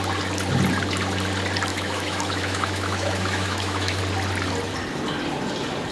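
A thin stream of water splashing steadily from a white sculptural fountain. A low steady hum sits underneath and stops about four and a half seconds in.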